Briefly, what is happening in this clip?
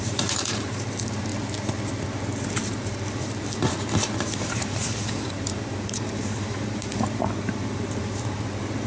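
Small, irregular crinkles and clicks of a foil-backed Lotte Xylitol gum wrapper being folded by fingers and pressed with a wooden toothpick at close range.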